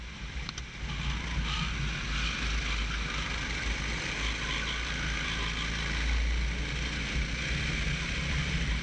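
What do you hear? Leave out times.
Kart engine running hard at racing revs, heard from the driver's seat.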